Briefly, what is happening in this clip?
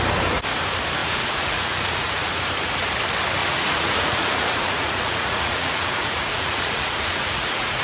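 Small waves washing onto a sandy beach: a steady rush of surf with wind rumbling on the microphone.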